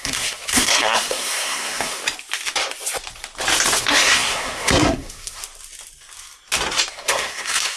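A large sheet of vinyl wrap film rustling and crinkling as it is handled and smoothed flat by hand on a table. There is a loud crackle about half a second in, and a louder thump a little past the middle.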